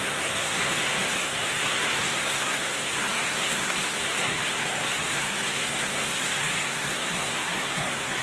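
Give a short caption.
Heavy rain pouring down onto a flooded street, a steady dense hiss.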